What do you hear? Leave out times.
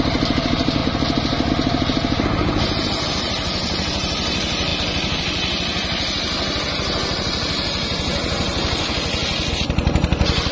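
Home-built engine-driven circular sawmill running, its large blade ripping planks of golden-yellow jowar wood lengthwise over the steady drone of the engine. The cutting noise changes in tone several times.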